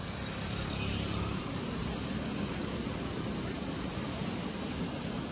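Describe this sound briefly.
Loud, steady rush of muddy floodwater pouring over a stepped weir and churning down a channel.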